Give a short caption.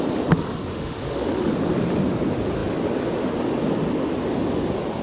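Ocean surf breaking and washing up a sandy beach, swelling and easing in slow waves, with wind buffeting the microphone.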